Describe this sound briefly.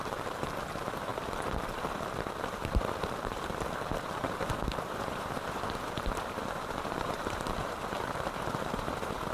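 Steady rain falling on a tent and tarp, with scattered sharp taps of single drops.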